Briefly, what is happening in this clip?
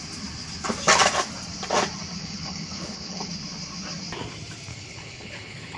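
Mostly near silence with a faint steady high hiss.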